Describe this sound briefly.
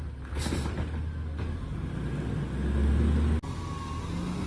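Autocar ACX garbage truck with a Heil front-loader body and Curotto-Can arm.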